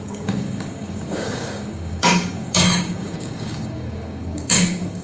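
Metal fork and spoon clinking against a plate of noodles: about five sharp clicks, the loudest a pair about two seconds in and another near four seconds in.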